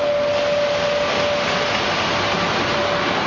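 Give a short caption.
Sr1 electric locomotive hauling a passenger train past.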